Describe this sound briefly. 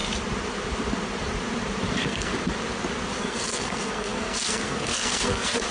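Honey bee colony humming steadily in an open hive: the queenless hum of a colony that has lost its queen.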